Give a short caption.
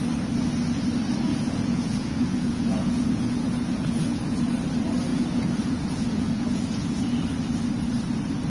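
Metro station ambience: a steady low rumble and hum, with passengers' voices mixed in.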